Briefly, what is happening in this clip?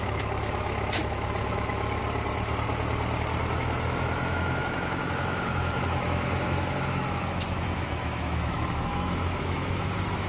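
Diesel engines of a tractor and an Isuzu dump truck running under load as the tractor pulls the truck through mud.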